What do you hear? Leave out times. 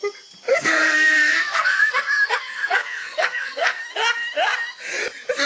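Loud human laughter.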